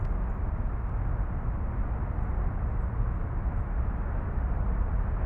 Weetfeld, Hamm, Germany - Zur Gruenen Aue 1
some car and cycle traffic, birds around the wetlands south of Wilhelm Lange Strasse…
vereinzelt Motor- und Fahrradverkehr; Vögel um die Feuchtgebiete südlich der Wilhelm-Lange Strasse…
Before due to meet some representatives of an environmental activist organization in Weetfeld, I’m out exploring the terrain, listening, taking some pictures…
Ein paar Tage vor einem Treffen mit Vertretern der “Bürgergemeinschaft gegen die Zerstörung der Weetfelder Landschaft”, fahre ich raus, erkunde etwas das Terrain, höre zu, mache ein paar Fotos…
“Citisen Association Against the Destruction of the Environment”
(Bürgergemeinschaft gegen die Zerstörung der Weetfelder Landschaft)